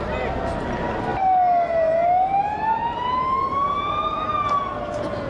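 Emergency vehicle siren sounding one slow wail, starting about a second in. It is a single tone that dips briefly, then rises for about three seconds and falls away near the end. Crowd voices run beneath it.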